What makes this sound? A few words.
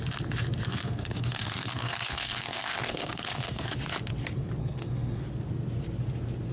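card pack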